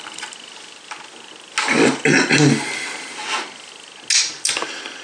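A person tasting a bite of apple quark cake. It is quiet at first, then a brief voiced hum comes about one and a half seconds in while he chews, and two sharp clicks follow near the end.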